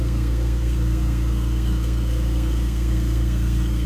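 Steady low mechanical hum of lampworking bench equipment, with the bench torch burning and a faint hiss above the hum.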